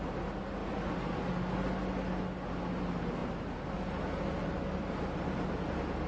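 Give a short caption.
A vehicle engine runs steadily under a heavy rush of wind noise on the microphone, with a low hum that holds one pitch.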